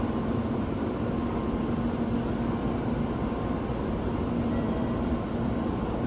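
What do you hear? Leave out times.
A Tokaido Shinkansen train standing at the platform: a steady low hum over an even rushing noise, with no change in pitch or level.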